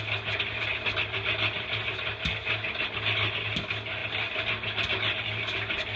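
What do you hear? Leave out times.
An engine or motor running steadily.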